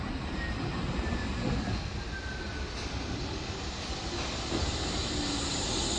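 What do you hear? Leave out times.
Wuppertal Schwebebahn Generation 15 suspended monorail car running on its overhead steel rail as it pulls into a station.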